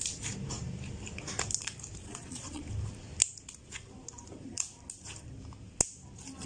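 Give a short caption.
Clear blue glitter slime being squeezed, kneaded and stretched by hand, giving frequent irregular sticky clicks and pops.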